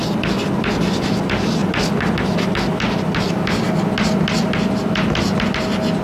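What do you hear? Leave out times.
Chalk writing on a chalkboard: a quick, irregular run of sharp taps and short scratches as the letters are written.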